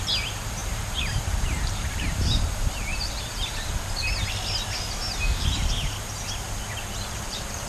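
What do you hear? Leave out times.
Pond-bank ambience: many short bird chirps over low wind rumble on the microphone.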